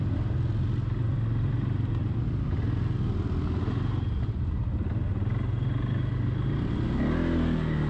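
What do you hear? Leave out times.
Quad (ATV) engine running steadily while riding along a trail.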